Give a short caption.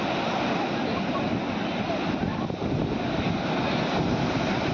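Ocean surf breaking steadily on a sandy beach, a continuous rushing noise with no let-up.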